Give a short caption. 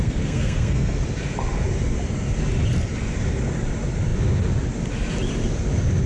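Wind buffeting the microphone in a low rumble that swells and eases in gusts, over open water.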